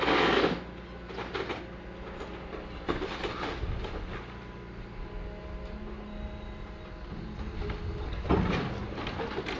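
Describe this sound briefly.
John Deere excavator's diesel engine running steadily under load while its bucket pulls down a wooden staircase.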